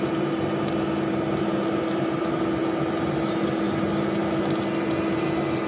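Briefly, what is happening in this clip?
Metal lathe running steadily with a tool cutting inside the bore of a large turned die piece: a steady machine hum under the even hiss of the cut.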